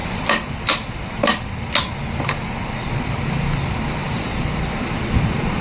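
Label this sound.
transmission gears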